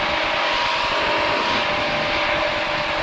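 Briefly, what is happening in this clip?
Aquila light aircraft's Rotax four-cylinder engine and propeller running steadily at climb power just after takeoff, heard in the cockpit as an even drone with a hiss.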